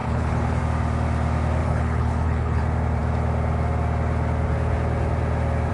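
A small passenger ferry's engine running steadily under way, heard from on board as a loud, even, low hum.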